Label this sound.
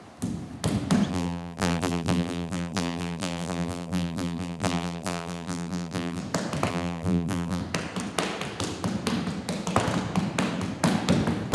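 footsteps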